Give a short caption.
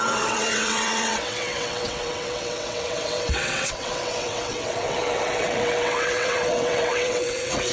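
Vacuum cleaner running with a turbo pet-hair brush attachment, worked over car floor carpet.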